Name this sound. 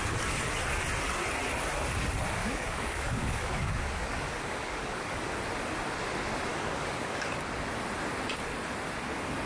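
ambient noise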